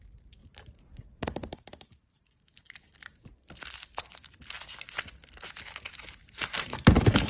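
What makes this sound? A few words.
foil wrapper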